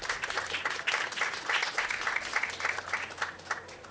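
Audience applauding, the clapping dying away shortly before the end.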